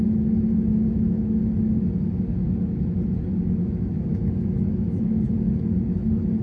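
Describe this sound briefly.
Airbus A320neo's CFM LEAP-1A turbofan engines running at taxi idle, heard from inside the cabin as a steady hum.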